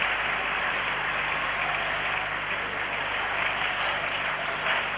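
Arena crowd noise during a table tennis rally, a steady wash of many voices that turns into clapping near the end, over a steady low hum on the old recording.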